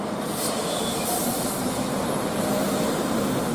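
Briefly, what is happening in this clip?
Fire truck pulling out, with engine and road noise.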